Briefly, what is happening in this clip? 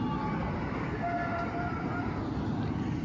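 Suspended steel roller coaster train rumbling along its track, with a few short high squeals over the rumble.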